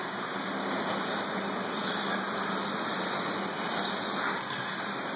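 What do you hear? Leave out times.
Electric 1/10-scale 2WD RC buggies running on an indoor dirt track: a steady rushing noise of motors and tyres.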